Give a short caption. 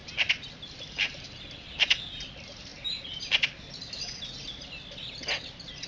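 Woodland ambience with small birds calling faintly and high.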